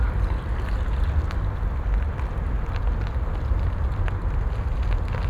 "Friday's soundbike on the banks of the Po River in the days of COVID19" Soundbike"
Chapter LXXXIV of Ascolto il tuo cuore, città. I listen to your heart, city
Friday, May 22th 2020. Biking on tha bank of Po Rivver, Valentinopark, seventy three days after (but day twenty of Phase II and day six of Phase IIB) of emergency disposition due to the epidemic of COVID19.
Start at 4:07 p.m. end at 5:02 p.m. duration of recording 55’36”
The entire path is associated with a synchronized GPS track recorded in the (kmz, kml, gpx) files downloadable here: